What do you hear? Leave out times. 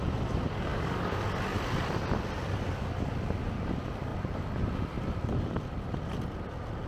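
Wind rushing over the microphone of a moving motor scooter, with the scooter's small engine running and street traffic underneath. The sound is steady throughout.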